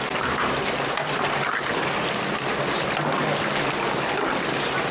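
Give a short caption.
Battered chicken pieces deep-frying in a commercial fryer: hot oil sizzling and crackling steadily, with scattered sharp pops.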